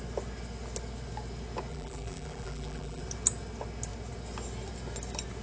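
Sparse small metal clicks of an Allen key turning the set screw in the chrome handle of a single-handle Delta faucet, one sharper click about three seconds in, over a steady low hum.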